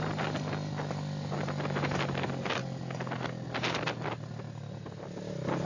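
Motorcycle engine running steadily under way, with many sharp crackles on the microphone over it; the engine grows louder again near the end.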